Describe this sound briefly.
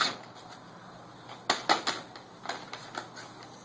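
Plastic dog-treat bags crinkling and rustling in irregular bursts as a Yorkie noses and tugs at them and at a cloth stocking, with quieter gaps between the bursts.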